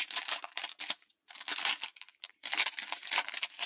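Foil trading-card pack wrapper crinkling and tearing as it is ripped open by hand, in three bursts of rustling.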